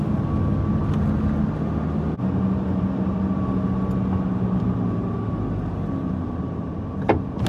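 Steady engine and road hum of a car driving slowly, heard from inside the cabin, with a thin steady whine above it. A short sharp click sounds once, about seven seconds in.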